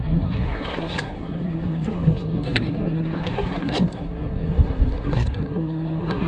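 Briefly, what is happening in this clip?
Kayak paddle strokes in calm water.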